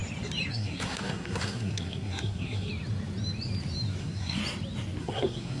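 Small birds chirping and twittering in many short calls over a low, steady, evenly pulsing hum, with a few sharp clicks.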